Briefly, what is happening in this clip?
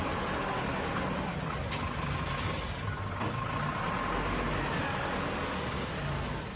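SZM 932B wheel loader working at low speed, its diesel engine running with a steady low hum, with a few short sharp clanks scattered through.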